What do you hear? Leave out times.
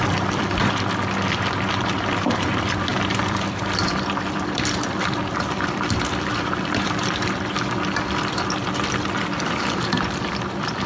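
Coconut-milk sauce simmering and bubbling in a wok, with scattered clicks and knocks as crab shells and a wooden spatula hit the pan. A steady low hum runs underneath.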